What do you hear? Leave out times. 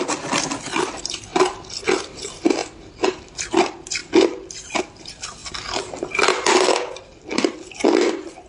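A person biting and chewing chunks of hard ice.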